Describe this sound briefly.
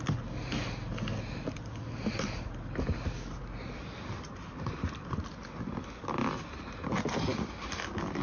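A cardboard box being opened and handled by hand: scraping, rustling and sharp clicks of cardboard flaps and packing.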